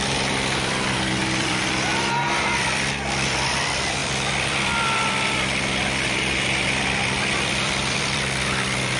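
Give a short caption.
Eicher and Solis tractor diesel engines running at steady high revs, pulling hard against each other in a tug-of-war, so loaded that the tractors' fronts rear up. Crowd shouting and a few whistles sound over the engines.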